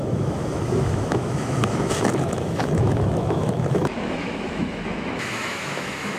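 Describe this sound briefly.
Wind and seawater spray rushing over the deck of an ocean racing yacht sailing fast, a loud, dense rush of noise with wind buffeting the microphone.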